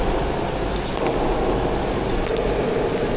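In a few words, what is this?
clinks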